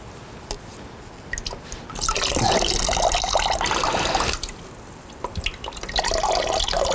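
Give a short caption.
Old motorcycle coolant pouring from a pulled water-pump hose into a plastic bucket, splashing and trickling in uneven spells that swell and ease off. It ends as a thin trickle.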